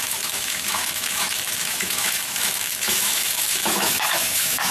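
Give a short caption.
Macaroni with onion, corn and meat sizzling in oil in a frying pan as it is stirred and turned with chopsticks: a steady sizzle with constant small scrapes and clicks, and a few louder knocks now and then.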